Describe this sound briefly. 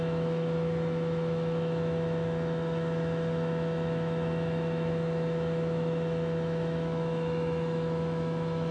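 Steady machine hum that never changes, with a strong low drone and several higher steady tones over it.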